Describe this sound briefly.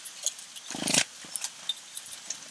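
Small backyard birds: scattered short, high chirps and calls over many small taps and clicks, with a few louder rustling bursts.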